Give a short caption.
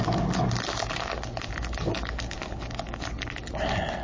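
Plastic wrapper of a trading card pack being torn open and crinkled by hand: dense, irregular crackling.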